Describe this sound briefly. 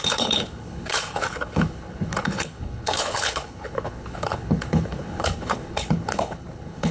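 Plastic clicks and taps from the battery cover being handled and fitted back onto the rear of a Jumper T18 Pro radio transmitter's case, in irregular short clicks.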